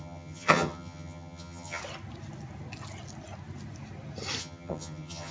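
Wooden spoon stirring and scraping a thick, moist semolina halwa mixture in ghee around a nonstick frying pan, with a sharp knock of the spoon on the pan about half a second in. A steady low hum runs underneath.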